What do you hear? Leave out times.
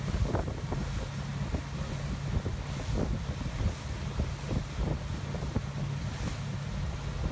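Wind buffeting the microphone over the steady drone of a motorboat's engine and the rush of its churning wake while it tows a rider at speed.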